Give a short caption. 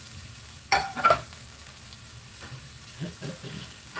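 Sausage patties sizzling in a frying pan, a steady hiss.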